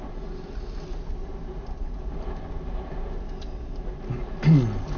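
Steady low wind rumble with a faint steady hum, heard from inside a glider cockpit. Near the end comes a short voice sound that drops in pitch.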